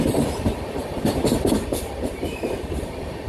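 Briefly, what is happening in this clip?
Passenger express train's coach wheels rolling on the rails: a steady rumble with irregular clicks and clacks from rail joints, heard from the moving coach.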